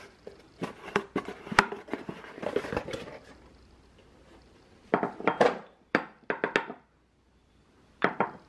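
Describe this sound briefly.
Kitchen handling noises.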